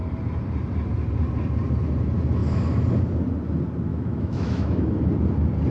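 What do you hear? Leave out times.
Alco Century diesel locomotive, with its Alco 251 engine, running as it approaches and passes.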